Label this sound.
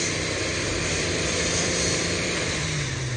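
Jeep engine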